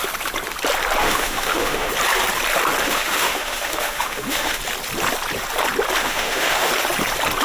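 Water splashing and sloshing in a hole in the sea ice as emperor penguins go in and out of it: a busy run of many small, irregular splashes and trickles.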